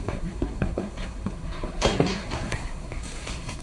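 Small handling sounds of paper craft petals being glued with a hot glue gun on a cutting mat: light clicks, taps and paper rustles, with a louder cluster of clicks about halfway through, over a low steady hum.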